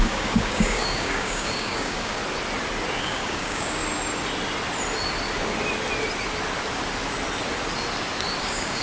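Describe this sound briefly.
Great tit chicks in a nest box giving faint, short, high-pitched cheeps over a steady hiss.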